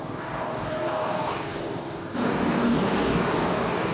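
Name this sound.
vehicle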